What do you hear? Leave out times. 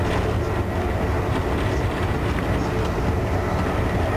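Amtrak Northeast Regional train running at speed, heard from inside the passenger coach: a steady, loud rumble of wheels on rail and car body, with a few faint clicks.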